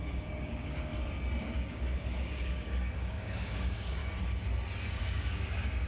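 Diesel freight train passing: the locomotive's low throbbing rumble over the steady noise of the wagons rolling on the rails.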